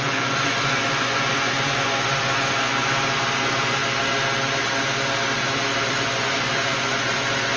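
Steady electrical hum with an even hiss, several steady tones stacked together, unchanging throughout.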